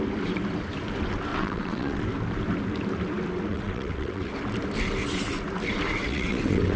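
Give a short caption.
Creek water rippling over a shallow riffle around an anchored kayak, with wind buffeting the microphone.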